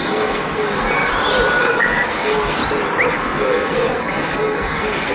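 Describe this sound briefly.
Wild birds chirping and whistling, with short chirps and a few long held whistle notes, over steady outdoor background noise.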